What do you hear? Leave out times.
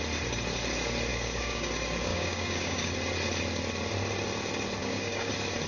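Woodland Mills HM122 portable bandsaw mill cutting a pine log: the mill's gas engine runs steadily under load as the band blade saws through the log. The low hum shifts several times.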